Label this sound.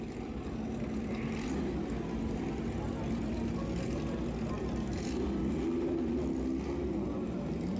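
race car engine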